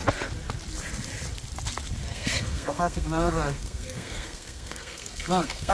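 A person's brief, wavering vocal sound, pulsing several times a second like a laugh, about two and a half seconds in. It sits over a steady low rumble of wind and handling noise on the microphone.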